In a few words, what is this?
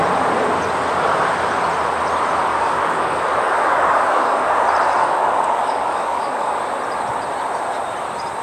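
wind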